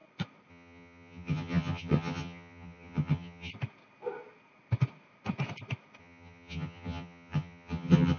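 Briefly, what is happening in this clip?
Computer keyboard typing in runs of keystrokes.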